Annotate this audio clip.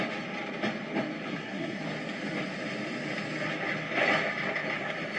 Sound effects > Vehicles
tram sounds emmanuel 13
23, line, tram